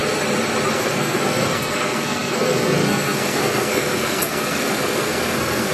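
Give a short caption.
A workshop machine running steadily with a mechanical hum.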